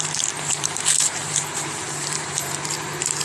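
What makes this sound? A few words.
plastic wrapper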